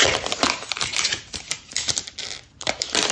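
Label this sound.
foil wrapper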